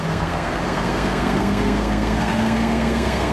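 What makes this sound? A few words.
bus engine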